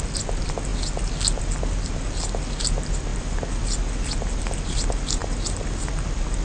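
A cat licking insect jelly from a small plastic cup, its tongue making short wet smacks and clicks, about two to three a second.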